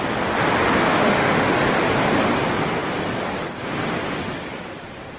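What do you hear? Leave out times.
Sea surf: waves washing in and out.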